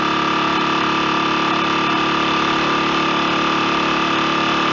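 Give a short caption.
Freshly rebuilt Royal Enfield Continental GT 250 single-cylinder four-stroke engine pulling steadily on the road.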